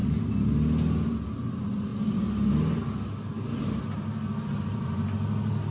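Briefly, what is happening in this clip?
Suzuki Jimny off-road 4x4 engines running and revving on a trail.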